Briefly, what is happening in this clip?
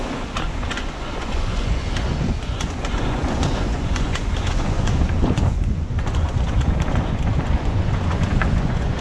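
Wind buffeting the camera microphone during a fast downhill mountain-bike descent. Under it are the bike's tyres rolling over the dirt trail and frequent rattles and knocks as it runs over bumps.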